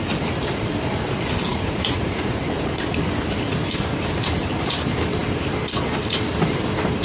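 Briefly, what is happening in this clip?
Fingers mixing rice with curry gravy on a metal plate: faint, scattered wet squishes and small clicks.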